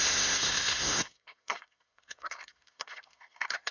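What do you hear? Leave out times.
Workshop power tool run in a few short bursts.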